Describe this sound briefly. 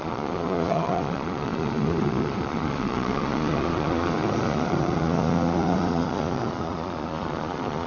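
Diesel fire engine running as it pulls past.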